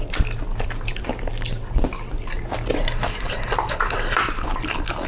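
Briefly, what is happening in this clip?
Close-miked eating of spicy-braised sea snails in chili oil: chewing and wet mouth sounds with many irregular small clicks and sticky squelches as fingers handle the shells and pull out the meat. A steady low hum runs underneath.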